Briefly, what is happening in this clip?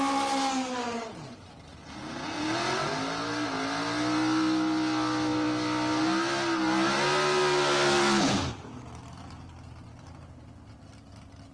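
Drag race car engine revved hard in a burnout.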